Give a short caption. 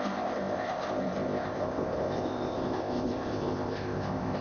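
Boeing 737-800's twin CFM56 turbofan engines at takeoff thrust as the airliner climbs out after liftoff.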